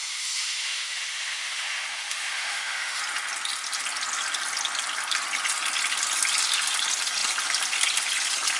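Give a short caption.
Tomato passata poured into a pan of hot olive oil and garlic.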